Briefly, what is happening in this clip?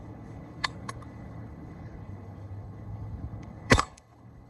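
A Windsor probe gun fires, its cartridge charge driving a steel probe into the concrete slab.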